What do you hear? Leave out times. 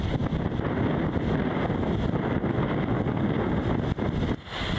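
Wind buffeting the microphone and water rushing past the hull of an IMOCA 60 racing yacht sailing fast in rough sea.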